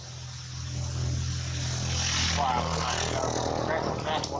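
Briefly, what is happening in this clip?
A motor engine passing by.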